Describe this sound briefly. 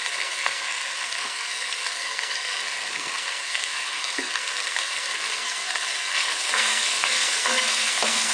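Sliced beef sausage frying in olive oil in an enamelled cast-iron Dutch oven: a steady sizzle as it browns. A wooden spoon stirs through the slices, with a few short clacks of the spoon against the pot.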